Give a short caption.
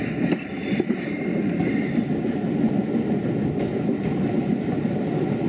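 Steam-hauled passenger train running along the track, heard from aboard: a steady rumble with the wheels clattering over the rail joints.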